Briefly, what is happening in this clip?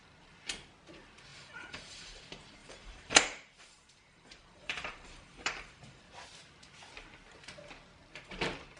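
PVC concertina folding door being fitted at its jamb: scattered plastic clicks and knocks as the panels and fittings are handled.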